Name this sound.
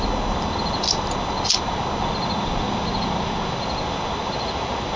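cigarette pack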